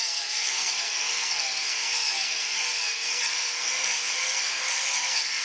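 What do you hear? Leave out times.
Handheld electric grinder sanding the surface of a turned African padauk vase, its motor whine mixed with the rasp of the disc on the wood.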